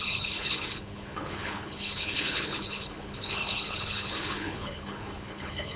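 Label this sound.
whisk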